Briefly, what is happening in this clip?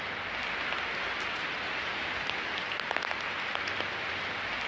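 Steady rain falling.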